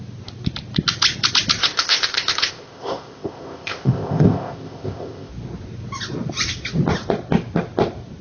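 Sounds of a game of fetch with a tennis ball: a quick run of about a dozen sharp squeaky clicks, a dull thump about four seconds in as the ball bounces and the puppy pounces, then a few sharp clicks near the end.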